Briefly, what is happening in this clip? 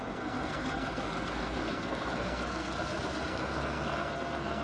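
Diesel locomotive engine idling steadily.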